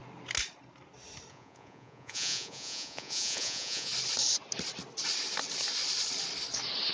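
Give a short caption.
Close handling noise of a plastic toy car: rubbing and scraping as it is held and moved about.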